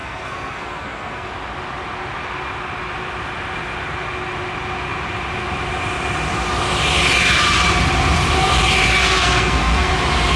Recorded with a pair of DPA 4060s and a Marantz PMD661